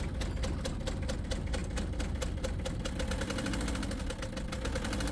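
Mitsubishi 4D56 four-cylinder diesel engine running just after starting, with a loud, rapid, steady knock over its drone. The mechanic calls it noisy and suspects something broken inside the engine.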